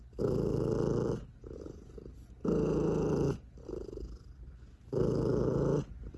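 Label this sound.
cat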